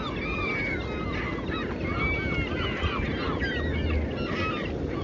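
A flock of gulls calling over the water as they feed: many short, overlapping cries, with a few longer drawn-out calls, over a steady low background noise.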